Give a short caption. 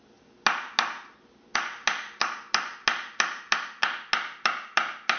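Ramming rod knocked repeatedly down inside a PVC rocket motor casing, forcing a tight-fitting propellant grain segment into place. Sharp, briefly ringing knocks.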